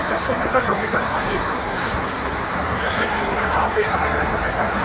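Busy city street: a steady wash of road traffic with the voices of people talking nearby, and a low engine rumble swelling briefly in the middle.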